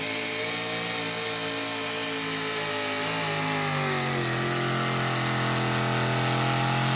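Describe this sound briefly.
Engines of 4wd Modified pulling trucks running hard at high revs while dragging a weight sled.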